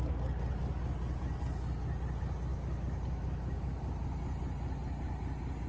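Truck's freshly overhauled 12.7-litre Detroit Diesel Series 60 inline-six idling steadily, warmed up.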